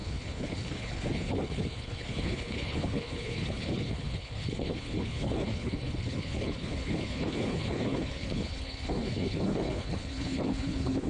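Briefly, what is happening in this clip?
Wind buffeting the microphone during a ride, a heavy low rumble that surges and fades throughout.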